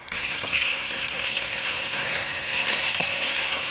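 Water running from a tap and splashing onto radish leaves being rinsed by hand in a pan; the flow starts suddenly just after the start and runs steadily.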